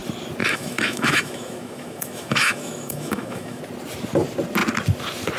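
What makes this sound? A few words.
magnet balls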